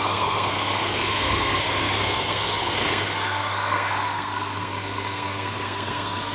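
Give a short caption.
Handheld hairdryer blowing steadily while a French bulldog puppy barks at it.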